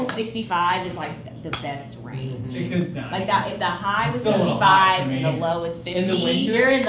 Appalachian State University, Boone, NC, USA - audio documentary class people gathering chatting
This is students chatting in the ASU CI4860 Audio Documentary class before class begins.
24 September 2015, 15:15